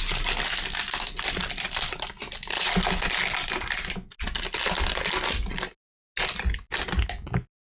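Foil wrapper of a trading-card pack being torn open and crinkled by hand: a dense crackle that breaks off briefly about four and a half seconds in, then two short rustles near the end.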